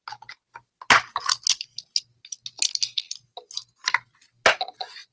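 Clear plastic case of a photopolymer stamp set being handled, opened and closed: about four sharp plastic clicks and knocks with light crackling of the plastic between them.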